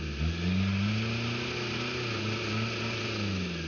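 Toyota Hilux pickup's turbo-diesel engine revving hard under load while the truck is stuck in a muddy rut. The revs dip briefly just after the start, rise and hold, then fall away near the end.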